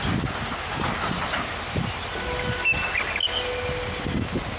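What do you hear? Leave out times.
Freight wagons and a diesel-electric locomotive moving slowly during shunting, with irregular bursts of clanking and rattling from the wheels and couplings over a steady low rumble.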